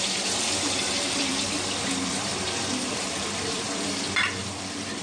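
Chicken pieces deep-frying in hot oil in a steel kadai, a steady sizzle. About four seconds in, a single sharp knock.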